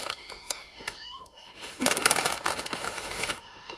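Paper French-fry bag crinkling and rustling as it is handled. It comes in uneven spells, the longest and loudest starting about two seconds in.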